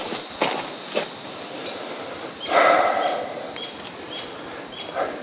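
Forest ambience over a steady high hiss. About two and a half seconds in, a short animal call stands out, followed by a string of short high chirps about two a second. A few light rustles of footsteps in dry leaf litter are heard.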